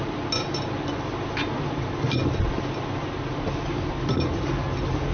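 A few scattered light clinks and knocks of kitchen utensils, a spoon against a steel bowl and a wooden rolling pin on the work surface, over a faint steady background hum. The loudest knock comes about halfway through.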